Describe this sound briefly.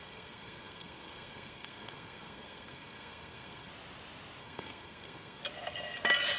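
Steel mug and thick steel water bottle clinking and knocking against each other as they are set and shifted in the embers of a fire.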